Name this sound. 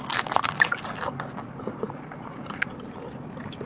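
food crunching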